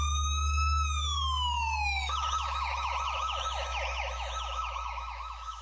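Police car siren in wail mode, one slow rise and fall in pitch, switching about two seconds in to a fast yelp that warbles rapidly up and down. A low steady hum runs underneath.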